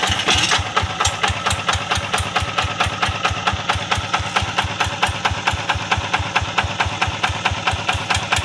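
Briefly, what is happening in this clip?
Single-cylinder diesel engine of a two-wheel rice-paddy hand tractor running with an even, rapid chugging beat.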